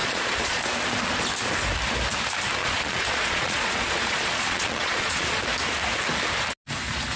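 Steady rain falling, with the ticks of individual drops heard through an even hiss. The sound cuts out for a split second about six and a half seconds in.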